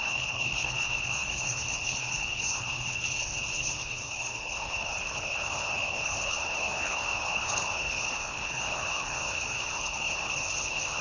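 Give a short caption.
Crickets trilling at night: one steady high trill that never breaks, with a fainter, flickering insect chirring higher above it.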